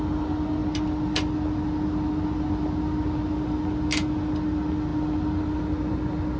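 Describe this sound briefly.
Steady hum of a standing passenger train's onboard machinery, such as air conditioning and generator, heard inside a sleeper compartment, with one constant tone and a few light clicks.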